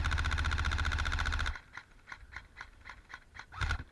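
KWA RM4 A1 ERG electric airsoft rifle firing a fast full-auto burst of about a second and a half, followed by a string of separate, quieter clicks and a second short burst near the end.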